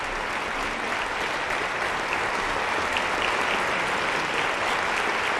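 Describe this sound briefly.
Concert audience applauding.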